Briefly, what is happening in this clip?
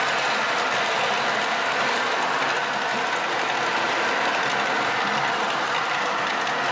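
H0-scale model goods train rolling past on the track: a steady running rattle of the wagons' wheels on the rails, with faint small clicks.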